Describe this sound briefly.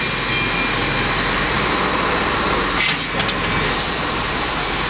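Fiber laser cutting machine cutting sheet metal.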